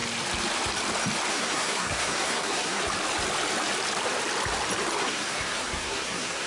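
Rushing stream water: a steady hiss, with a few soft low thumps now and then.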